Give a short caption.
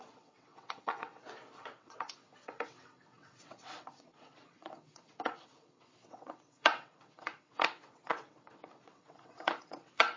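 Hardwood blocks knocking and clacking against each other and on a wooden workbench as they are set down and arranged, in many separate knocks.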